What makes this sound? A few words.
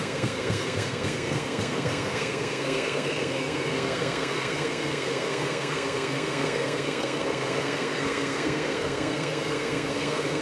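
freight train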